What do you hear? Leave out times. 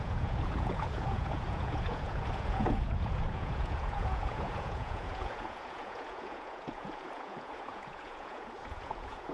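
Steady rush of flowing river water.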